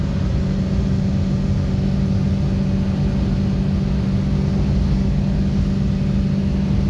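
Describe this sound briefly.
1967 Camaro's engine running steadily at highway cruising speed with tyre and road noise, heard from inside the cabin as a constant low drone.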